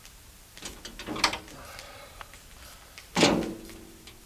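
Metal clanks and scraping as the steel blade-wheel cover of a Woodland Mills HM126 bandsaw mill is unlatched and opened. There are two clanks, the louder one about three and a half seconds in, ringing briefly.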